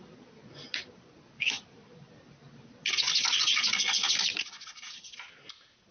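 A paintbrush scrubbed rapidly back and forth on paper, a run of quick scratchy strokes at about ten a second lasting a second and a half, after two faint clicks.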